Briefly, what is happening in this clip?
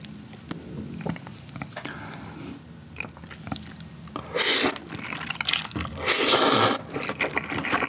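Close-miked eating of chewy, sauced cold noodles: several loud slurps of noodles, with wet chewing and lip-smacking between them.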